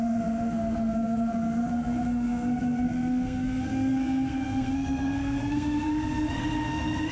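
FPV quadcopter's brushless motors and propellers whining steadily as it flies, the pitch rising slowly, over a rush of wind noise.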